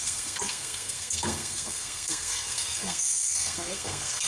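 Paratha frying in oil on a tawa, sizzling, with several clinks and scrapes of a steel spatula against the pan.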